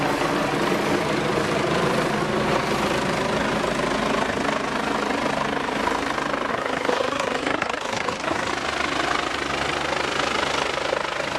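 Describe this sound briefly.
Agusta A109 twin-engine helicopter flying low overhead as it comes in to land, its rotor and turbines making a loud, steady noise.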